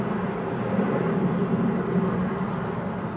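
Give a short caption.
Steady rumbling roar of a formation of jet aircraft in flight, swelling slightly a couple of times.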